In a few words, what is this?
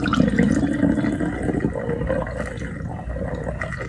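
water tap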